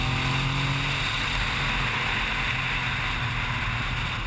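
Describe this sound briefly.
Wind rushing over the on-board camera of a Suzuki SV1000 sportbike at speed, with its V-twin engine note underneath rising and falling through the curves.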